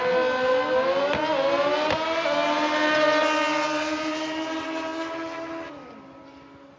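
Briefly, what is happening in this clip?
Two drag-racing motorcycles launching off the line at full throttle, their engines climbing in pitch, dropping at each upshift and climbing again.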